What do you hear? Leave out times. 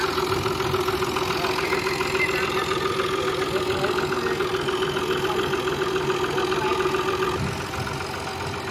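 Fiat 480 tractor's diesel engine running steadily, driving a front-mounted wheat reaper.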